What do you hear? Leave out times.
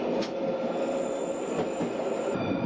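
Stanga-Tibb ALe 09 electric railcar running on the line, heard on board: a continuous noise of the running gear with rail clicks and steady whining tones.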